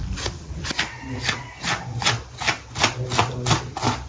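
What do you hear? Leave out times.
Knife slicing fat and membrane away from a large cut of raw meat.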